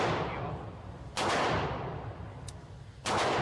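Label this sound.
rifle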